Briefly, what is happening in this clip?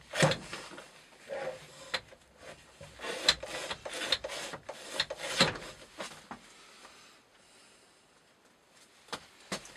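A Maxamet knife blade in a rope-cutting rig slicing repeatedly through thick twisted rope.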